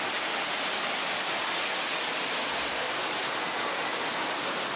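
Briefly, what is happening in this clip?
Waterfall cascading down rockwork into a pool: a steady rush of falling water.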